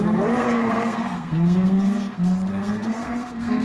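Nissan 350Z's V6 revving hard while drifting on wet tarmac, the engine note climbing and dropping again several times, with the tyres skidding.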